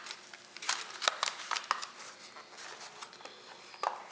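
Plastic blister pack of a Hot Wheels car being worked open from its card backing: scattered crackles and sharp plastic clicks.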